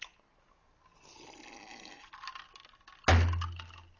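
Drinking iced soda from a glass, then a sudden heavy thunk about two and a half seconds in as the glass is set down on the table, dying away over about a second.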